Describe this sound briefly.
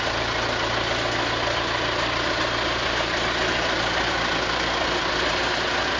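Allis-Chalmers forklift's engine running steadily.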